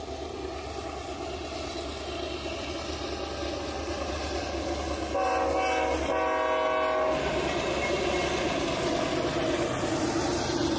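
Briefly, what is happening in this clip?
A GE AC4400CW diesel-electric locomotive approaching and passing.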